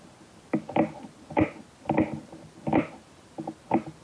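Kitchen knife chopping through an apple and striking the cutting board: about eight sharp knocks at an uneven pace.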